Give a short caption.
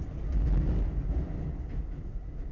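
R46 subway car in motion, heard from inside the car.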